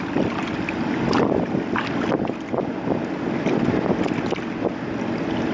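Wind buffeting the microphone over a steady low hum, with irregular small splashes and squelches from hands and feet working in shallow water and soft mud.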